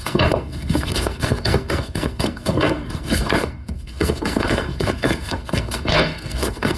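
A deck of cards being shuffled by hand: a quick, irregular run of card slaps and flicks, with one sharper snap about six seconds in.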